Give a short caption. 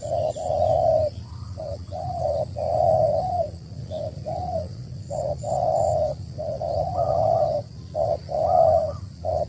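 Spotted doves cooing, their repeated coo phrases following one another with hardly a break.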